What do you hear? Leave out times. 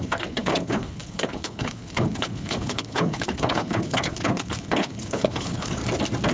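Hailstones pelting a moving car's roof and windshield, heard from inside the cabin: a dense, irregular clatter of hard hits over the wash of rain. The hail is hard enough to damage the windshield.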